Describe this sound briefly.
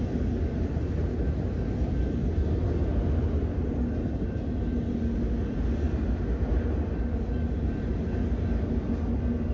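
Union Pacific mixed freight train's autorack cars rolling steadily past at a grade crossing: a continuous rumble of wheels on rail that holds at the same level throughout.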